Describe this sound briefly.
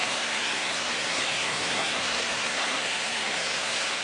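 Fast river water rushing over the Eisbach's standing surf wave: a steady, unbroken hiss of churning whitewater.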